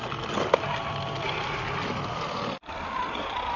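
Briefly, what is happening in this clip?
Small plastic toy trucks driving through sand, with a whirring whose pitch wavers up and down over rolling, scraping noise.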